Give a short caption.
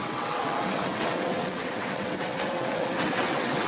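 Lifted Ford pickup's engine held at full revs under load as it pulls the weight sled.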